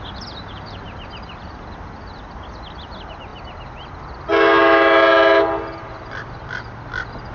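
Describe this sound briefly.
Train horn sounding three blasts.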